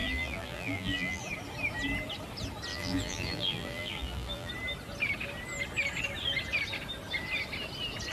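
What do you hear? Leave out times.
Many birds chirping and calling together in a dense chorus.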